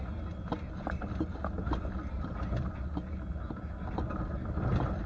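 1989 Ford Bronco XLT driving over a rough dirt track: a steady low drone of engine and tyres, with scattered knocks and rattles as the truck bounces over the ruts. The loudest knock comes about four and a half seconds in.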